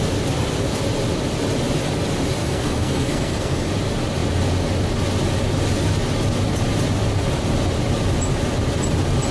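Cabin noise of a 2007 NABI 60-BRT articulated bus under way: the Cummins Westport ISL G natural-gas engine and Allison automatic transmission run with a steady low hum under road and body noise. The hum grows stronger about three and a half to four and a half seconds in.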